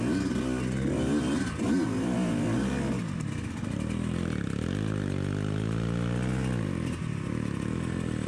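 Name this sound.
dirt bike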